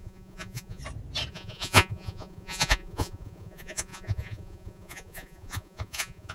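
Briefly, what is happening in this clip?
Irregular small clicks, taps and scrapes of 3D-printed plastic parts and small metal hardware being handled and fitted together during assembly, with a few sharper knocks as parts are set in place.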